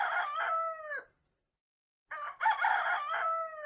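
Rooster crowing twice. The first cock-a-doodle-doo is already under way and ends in a long note falling in pitch. A second, identical crow starts about two seconds later.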